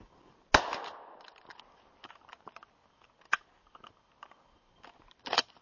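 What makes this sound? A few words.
shotgun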